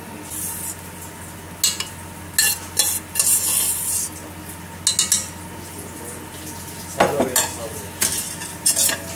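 Stand mixer running steadily, its beater churning flour into a creamed butter, sugar and egg batter in a stainless steel bowl. A low motor hum runs under scattered sharp metallic clinks and knocks against the bowl, the loudest about seven seconds in.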